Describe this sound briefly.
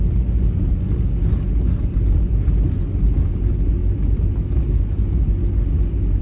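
Car driving: a steady low rumble of engine and road noise.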